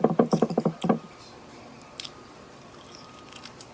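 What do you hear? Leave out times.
Eating a fried pork rib by hand: faint clicks and smacks of biting and chewing on the meat and bone.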